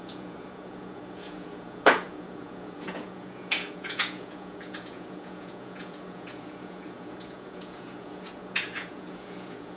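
Small metal hardware (nuts, screws and bearings) clicking and clinking as it is handled and set down on a worktable: a scattering of separate sharp clicks, the loudest about two seconds in, over a low steady hum.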